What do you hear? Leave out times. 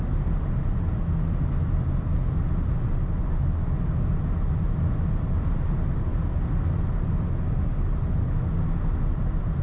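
BMW i7 xDrive60 electric sedan heard from its cabin at high autobahn speed: steady, heavy road and wind noise.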